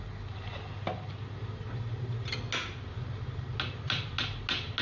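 Light, sharp clicks and taps, about six in the second half, a few tenths of a second apart, as hands work the food on a cling-film-lined tray.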